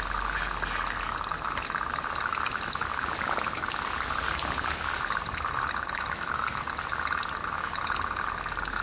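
Water heating in a cooking pot on a camp stove: a low, steady hiss with faint scattered ticks and crackles.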